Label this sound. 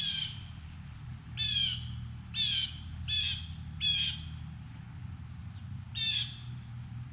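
bird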